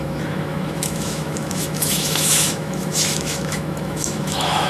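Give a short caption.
Close-miked chewing of a bite of air-fried corn dog, with soft, moist crackles from the batter and sausage, over a steady low hum.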